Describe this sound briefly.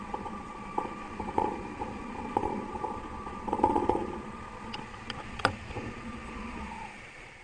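Wind noise on a camera microphone in flight: a steady rush with a constant hum and scattered knocks and clicks.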